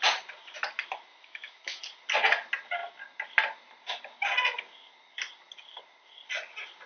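Irregular light plastic clicks, taps and scrapes as a sequential LED turn-signal unit is handled and worked into a car side-mirror housing with gloved hands, a couple of longer scrapes in the middle.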